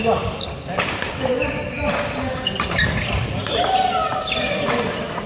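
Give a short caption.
Badminton drill.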